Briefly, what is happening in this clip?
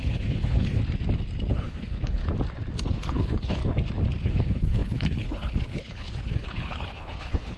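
Wind buffeting the microphone of a camera on a downhill mountain bike riding fast, with the tyres rolling over dry dirt and rock and frequent clicks and knocks from the bike over rough ground.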